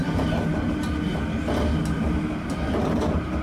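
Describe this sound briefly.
Randen tram (Keifuku Electric Railroad) running along its track, heard from inside the car: the wheels click and clatter irregularly over the rails over a steady rumble and a thin steady whine.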